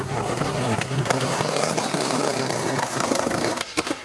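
Skateboard wheels rolling over pavement: a steady rumble, with a few sharp clacks near the end.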